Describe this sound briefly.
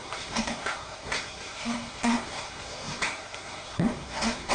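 Irregular knocks and clatter of wooden pieces and tools being handled on a workbench.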